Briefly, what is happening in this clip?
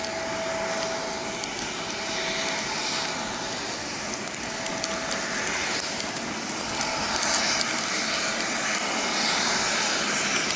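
Boeing 777-300ER under tow by an aircraft tug: a steady whine over a constant rushing hiss.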